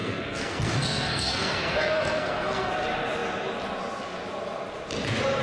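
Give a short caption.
A basketball being dribbled and bouncing on a hard indoor court, with repeated thuds, short high sneaker squeaks and players' voices, echoing in a large gym hall.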